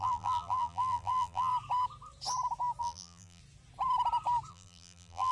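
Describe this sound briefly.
Zebra dove (perkutut) cooing.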